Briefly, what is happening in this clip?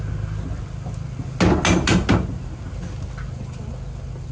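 Kitchen knocks and clatters: a few scattered taps.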